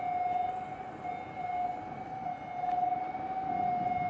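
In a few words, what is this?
crane alarm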